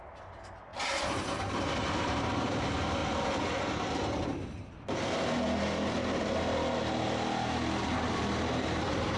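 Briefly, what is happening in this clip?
A power cut-off wheel cutting through the old Charger body's sheet steel in three long passes with short pauses between them.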